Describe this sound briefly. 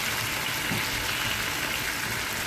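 Sliced tomato, bell pepper and onion sizzling steadily in oil in a frying pan, with a wooden spatula stirring them and knocking lightly against the pan now and then.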